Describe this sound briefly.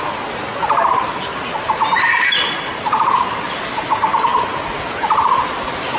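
Taiwan blue magpie calling.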